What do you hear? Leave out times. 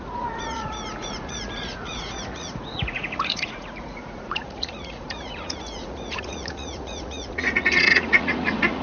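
Wild birds calling: quick series of short repeated chirps, a few brief trills and some sliding whistled notes.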